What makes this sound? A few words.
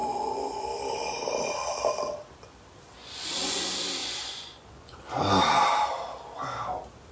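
breathing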